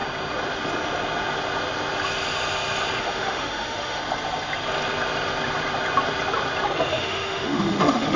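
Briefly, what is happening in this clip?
Underwater sound of scuba divers breathing through their regulators.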